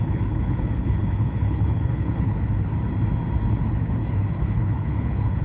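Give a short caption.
Steady cabin noise inside a Boeing 737-800 on its landing approach: an even low rumble of the CFM56 engines and airflow, with a few faint steady whining tones above it.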